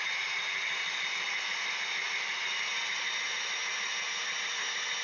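Cordless drill running steadily with a hole-saw bit grinding into glazed ceramic kept wet with water: a constant high whine over a gritty grinding hiss, as the tilted bit is brought upright into the scored groove.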